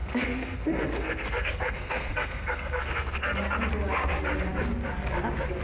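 A dog panting quickly and steadily, about three breaths a second, with a couple of knocks in the first second.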